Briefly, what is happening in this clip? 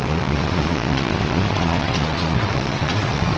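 Steady low hum of distant city traffic, with a few faint clicks.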